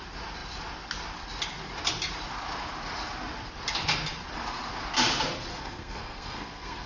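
Automatic spiral coil binding machine running with a steady mechanical hum, its mechanism giving sharp clicks and clacks at irregular intervals, several in quick succession around four seconds in and the loudest single clack about five seconds in.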